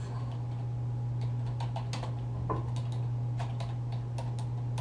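Computer keyboard keys being typed in short, irregular clicks, starting about one and a half seconds in, over a steady low hum.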